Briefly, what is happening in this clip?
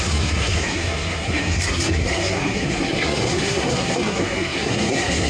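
Loaded container wagons of a long freight train rolling past close by: a heavy, steady rumble with sharp clacks from the wheels over the rail joints and a faint high squeal at times.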